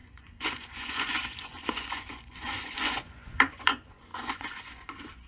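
A tobacco pipe being puffed: several short, airy draws with crackle, and two sharp clicks about two-thirds of the way through.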